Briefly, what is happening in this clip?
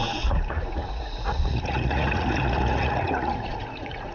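Scuba diver breathing underwater through a regulator.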